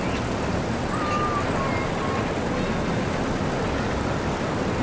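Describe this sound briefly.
Steady, even rushing background noise of the road-traffic kind, with a few faint brief tones over it and no clear speech.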